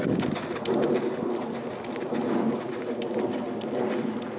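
Low bird cooing in the background, with a couple of soft clicks.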